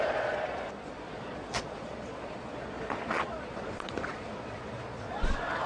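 Cricket bat striking the ball once, a single sharp crack about three and a half seconds in, over faint ground ambience.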